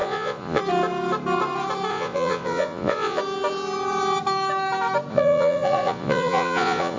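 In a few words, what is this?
bus horn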